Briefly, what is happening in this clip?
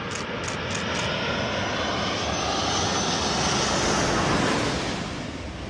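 Jet airliner's engines on landing approach, passing low overhead.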